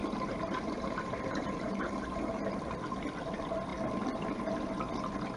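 Wash water draining out of a portable non-electric spin washing machine, pouring steadily from its drain hose into a stainless-steel sink drain.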